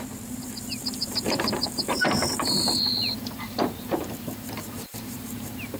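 Metal latch and old wooden plank door being worked open: scattered clicks and rattles, with one louder clank about two seconds in. Short high bird whistles sound faintly in the background.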